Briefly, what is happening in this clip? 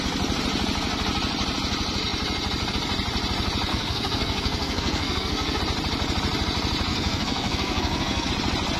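Homemade engine-driven circular sawmill ripping an acacia log into boards: the engine runs steadily under load while the blade cuts with a continuous high-pitched sawing noise.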